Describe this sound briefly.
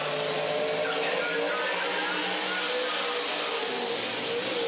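Pro Stock dirt late model race cars running at race speed on a dirt oval, their V8 engines rising and falling in pitch as they lift for the turns and get back on the throttle.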